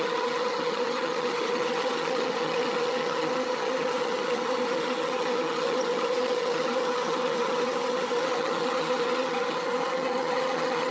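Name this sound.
milling machine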